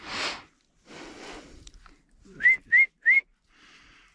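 Three short rising whistle blasts in quick succession, a hunter's whistle signal to his bird dog. Softer swishing noises come before them.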